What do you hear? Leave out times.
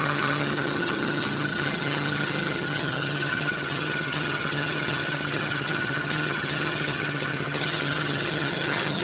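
Soviet IZh motorcycle's two-stroke engine idling steadily with the enricher switched off, running on cold without stalling.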